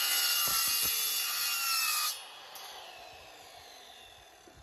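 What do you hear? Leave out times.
Sliding mitre saw cutting through a fibreglass press-composite rail profile.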